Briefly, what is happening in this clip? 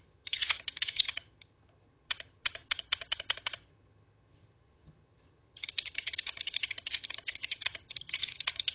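Typing on a KBDFans Tofu65 2.0 SE custom mechanical keyboard with stock Gateron Oil King switches on a polycarbonate plate and PBT Cherry-profile keycaps. It starts in short clusters of keystrokes.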